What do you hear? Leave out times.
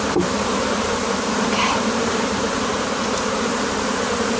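Honeybee colony humming steadily around an opened hive.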